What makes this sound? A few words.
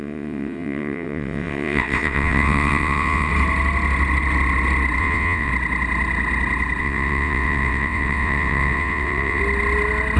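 motorcycle engine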